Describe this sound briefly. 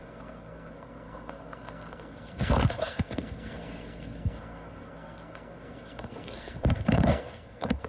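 Handling noise: a few faint plastic clicks while a zip tie is worked around a bike handlebar.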